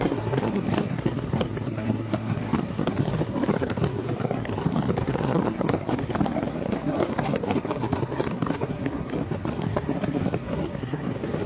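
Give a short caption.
Wind buffeting the microphone on a moving motorcycle, steady throughout, with the engine's low hum running underneath at road speed.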